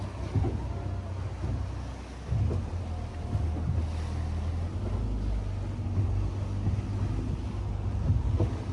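Small open tour boat under way: the engine's steady low drone under the rush and splash of choppy sea along the hull, with wind buffeting the microphone.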